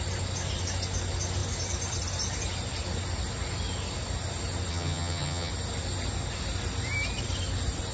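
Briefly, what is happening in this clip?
Steady high insect chirring with a faint regular pulsing above it, and repeated short downward-sliding bird chirps, over a low steady hum. A few faint clicks and knocks come from the hose fitting being handled at the yard hydrant.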